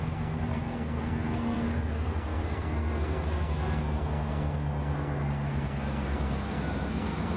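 Engine of a heavy-equipment machine idling steadily: a continuous low hum whose pitch dips slightly after about a second.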